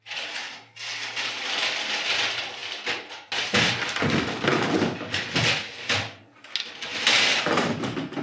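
Old Town Autopilot 120 polyethylene kayak hull scraping and knocking on a concrete garage floor as the kayak is tipped up onto its side. The noise is loudest in the second half, then stops shortly before the end.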